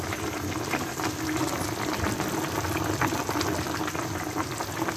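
Pot of chicken-and-tomato broth with bok choy boiling: a steady, fine bubbling and crackle of the simmering soup.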